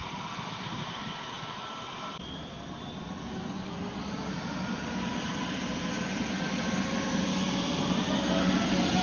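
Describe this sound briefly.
Airbus A320neo's Pratt & Whitney PW1100G geared turbofan engines spooling up for takeoff.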